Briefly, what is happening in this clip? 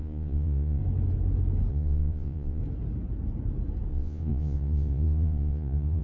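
A car driving on a wet road, heard from inside the cabin: a steady low drone of engine and tyres, with a low hum that drops out briefly a few times.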